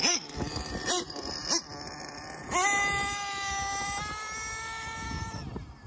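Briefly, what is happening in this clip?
Nitro RC truck's OS .21 two-stroke glow engine with a Varossi tuned pipe, revving hard and high-pitched as the truck speeds down the road and back.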